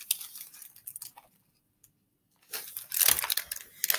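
A hardcover picture book being handled, held up and then lowered: paper and board rustling with a few light knocks, a short silent pause in the middle, then more rustling and a dull knock near the end.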